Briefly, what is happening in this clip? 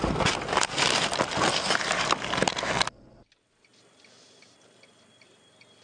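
Dashcam audio.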